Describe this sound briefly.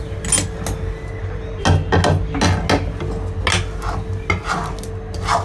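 Metal spatula and spoon scraping and knocking against a kadhai, scraping out sticky peanut-jaggery mixture.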